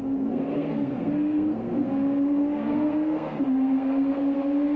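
2-litre Super Touring racing car's engine running hard at high revs as the car comes on, its pitch dipping and climbing again twice.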